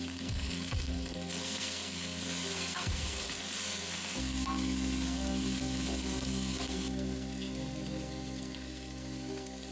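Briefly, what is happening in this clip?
Diced red onion sizzling in hot oil in a metal pot and being stirred with a spatula, with small scraping clicks.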